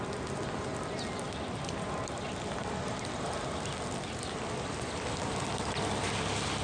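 Steady rain with scattered raindrop ticks.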